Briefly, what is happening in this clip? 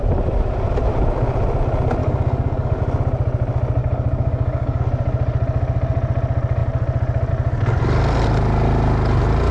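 A road vehicle's engine running under way, with wind and road noise.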